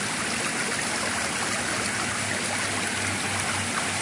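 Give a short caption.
Steady rush of running water from an irrigation ditch beside rice paddies, with a faint low hum underneath.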